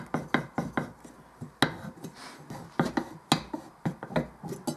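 Trumpet's brass main tuning slide being twisted and pulled in its outer tubes, giving an irregular series of sharp clicks, several a second. The slide is breaking loose from the lime and calcium buildup that had it stuck, which the repairer calls a very good sound that means the battle is won.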